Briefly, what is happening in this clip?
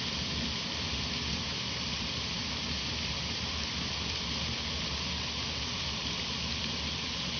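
Heavy rain pouring down in a steady downpour hiss.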